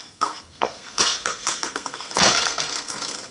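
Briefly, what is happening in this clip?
A football being juggled and dribbled with bare feet: an irregular run of soft taps and thuds from the ball on the feet and the floor.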